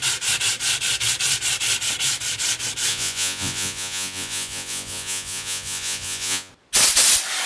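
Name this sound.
air blow gun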